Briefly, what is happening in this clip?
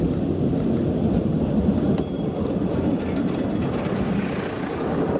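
A diesel multiple unit runs slowly right over the track-level microphone, loud with the noise of its engine and wheels on the rails.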